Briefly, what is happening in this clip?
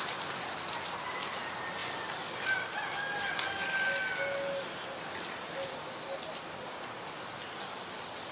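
Small bubbling fountain in a ceramic birdbath running steadily.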